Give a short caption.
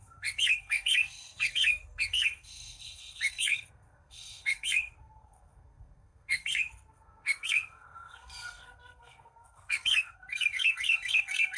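Sooty-headed bulbul (kutilang) calling: sharp, short chirping notes given singly and in pairs.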